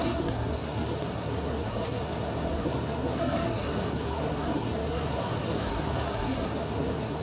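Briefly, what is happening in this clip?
Cargo ship's engine drone heard on board: a steady low hum with several fixed tones.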